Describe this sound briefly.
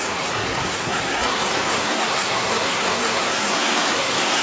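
Steady outdoor hiss of wind over the shore and through the trees.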